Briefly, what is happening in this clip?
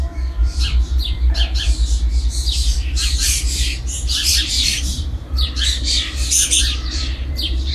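Small birds chirping: many short, high calls throughout, over a steady low rumble.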